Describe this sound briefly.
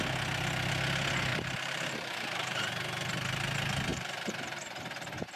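Farm tractor engine running steadily with frequent sharp clattering knocks.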